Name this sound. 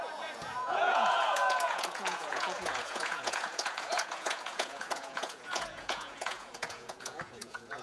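shouting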